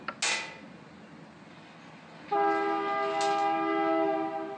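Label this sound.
slingshot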